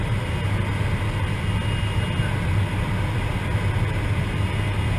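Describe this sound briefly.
Single-engine light aircraft's engine and propeller running with a steady drone, heard from inside the cockpit, on approach to a grass airstrip.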